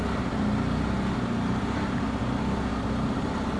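BMW R1250 GS Adventure's boxer-twin engine running steadily at low speed, a low hum over a faint haze of road noise.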